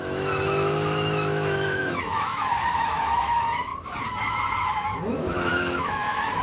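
Car engine revving with tyres squealing, a drifting sound that starts abruptly just after the start. The squeal holds with a wavering pitch, and the engine note rises again about five seconds in.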